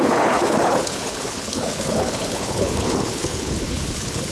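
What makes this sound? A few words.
thunderstorm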